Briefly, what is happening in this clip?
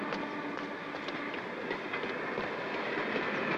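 A train approaching the station: a rumble and clatter of wheels on rails that grows steadily louder, with scattered sharp clicks.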